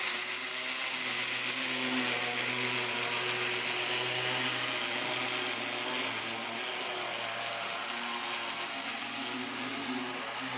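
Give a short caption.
Small electric motor unit and gearing of a die-cast model Blackpool tram running around its track, a steady high whine over a low hum.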